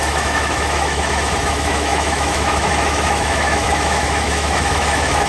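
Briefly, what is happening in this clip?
Workshop machinery running steadily: a continuous low engine-like drone with a faint steady whine above it.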